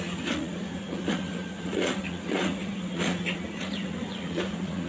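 Soft eating sounds of a person eating rice by hand: a few short, wet smacks and clicks of chewing and of fingers working the rice, over a steady low hum.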